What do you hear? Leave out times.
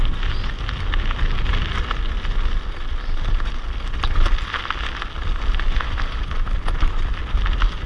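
Mountain bike tyres crunching and crackling over a loose gravel road on a downhill run, with the bike rattling and wind rumbling on the microphone.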